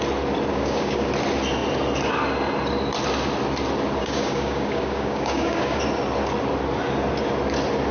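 Badminton rally: sharp racket hits on the shuttlecock about once a second, with short high shoe squeaks on the court floor, over a steady low hum.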